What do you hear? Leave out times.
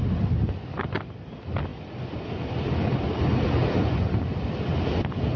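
Wind buffeting the microphone of a moving camera.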